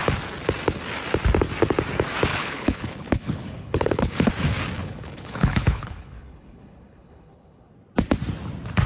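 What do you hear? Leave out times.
Fireworks finale barrage.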